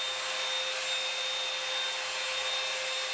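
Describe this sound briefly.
Revlon One Step Root Booster round-brush hair dryer switched on.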